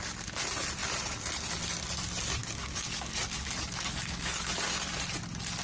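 Clear plastic bags of diamond-painting drills crinkling as they are handled and shuffled, an irregular run of crackles.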